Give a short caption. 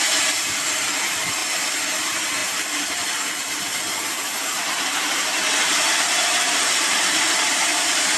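Band sawmill running, its steel band blade sawing through a mahogany log.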